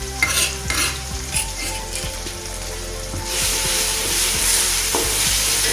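Red chili spice paste frying with sliced shallots in hot oil in a wok, with a spatula stirring and scraping through it. A few light knocks come early, and the sizzle grows louder about three seconds in as the paste is stirred into the oil.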